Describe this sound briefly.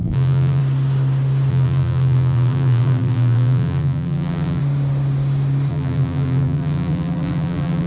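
Jet ski engine running at cruising speed, with water rushing and splashing off the hull and wind on the microphone.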